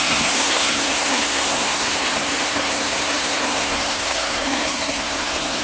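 Shallow river water pouring over a low, mossy concrete weir in many small cascades: a steady rush of falling water, a little louder in the first two seconds.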